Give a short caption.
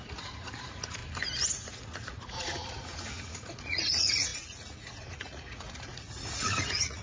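Golden snub-nosed monkeys calling.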